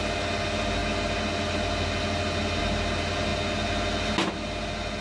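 Steady mechanical hum of engine-room machinery, with a single sharp click a little over four seconds in.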